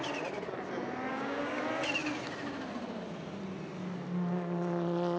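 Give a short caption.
Audi Sport Quattro S1's turbocharged five-cylinder engine revving hard.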